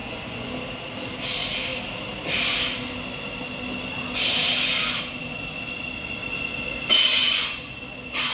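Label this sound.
train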